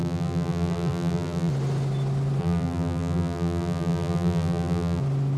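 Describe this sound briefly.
Robinson R44 Clipper helicopter heard from inside the cabin in flight: its piston engine and rotors make a loud, steady drone with a strong low hum.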